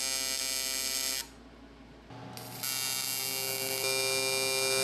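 TIG welding arc buzzing steadily with a high hiss while tack-welding tubes onto a fabricated heat-exchanger tube. The arc stops about one and a half seconds in, then strikes again near three seconds and keeps buzzing.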